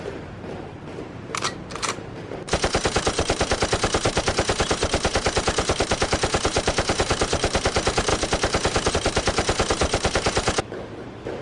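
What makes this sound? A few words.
rapid bangs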